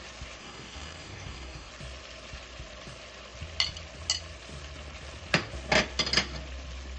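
Chicken and potato curry sizzling in a steel pot as it is stirred with a wooden spoon, with sharp knocks against the pot: two about three and a half seconds in, then a louder cluster around five and a half to six and a half seconds in.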